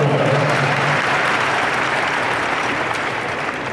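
Arena audience applauding, the clapping dying away steadily over a few seconds.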